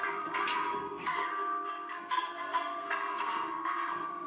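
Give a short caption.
A row of large hanging temple bells rung by hand, their clappers pulled by cloth tails, one strike after another. The strikes come close together and overlap, so each bell's ringing tone runs into the next.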